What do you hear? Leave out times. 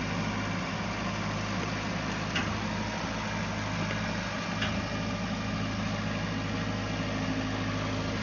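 Kubota compact tractor's diesel engine running steadily.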